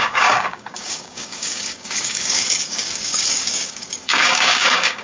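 Steel chains and spikes of Snowline Chainsen Pro boot traction spikes jingling and clinking as they are handled and pulled out of a plastic bag, with plastic crinkling, in two longer spells in the second half.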